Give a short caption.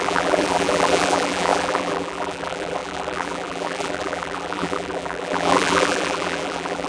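Sea waves washing against the shore.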